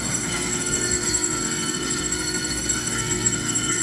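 Steady electric hum with several fixed whining tones from an EMU3000 electric multiple unit standing at the platform, its onboard equipment running.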